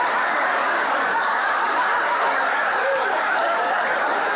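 Sitcom studio audience laughing: one sustained crowd laugh of many voices at once, holding steady throughout.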